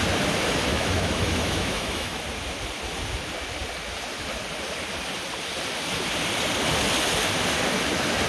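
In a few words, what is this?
ocean waves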